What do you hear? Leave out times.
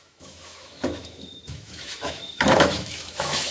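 Plastic jars and a steel spoon being handled on a kitchen counter: a run of clicks and knocks.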